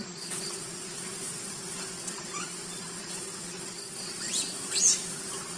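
Steady outdoor background hum and hiss, broken near the end by two quick high squeaks that rise sharply in pitch, about half a second apart.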